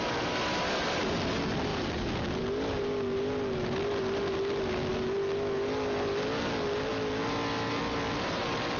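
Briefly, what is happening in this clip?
Dirt modified race car's V8 engine heard from inside the cockpit at racing speed, loud throughout.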